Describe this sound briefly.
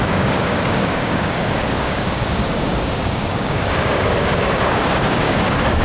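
Pacific Ocean surf breaking and washing up the shore.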